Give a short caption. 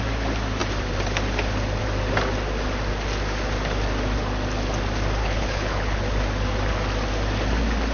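Compact excavator's diesel engine running steadily, with stream water pouring through the broken beaver dam.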